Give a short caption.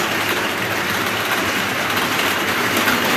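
Model trains running on the layout track: a steady rattle of small wheels over the rails, with scattered sharp clicks.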